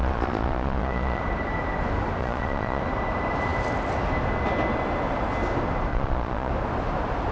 Osaka, Kyutaromachi district - flyover rumble
swooshes and rumble of cars, truck and trains passing on a flyover. recorded under the structure. seems like it's fast forward.
31 March 2013, 15:01